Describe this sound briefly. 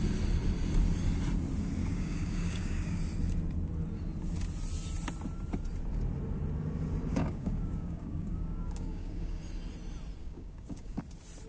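Steady low rumble of a car driving slowly, heard from inside the cabin, with a few light clicks.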